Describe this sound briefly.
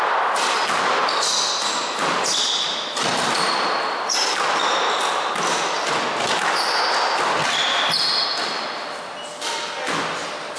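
Squash ball being struck and hitting the court walls, with repeated echoing thuds, and rubber-soled shoes squeaking in short high chirps on the wooden court floor.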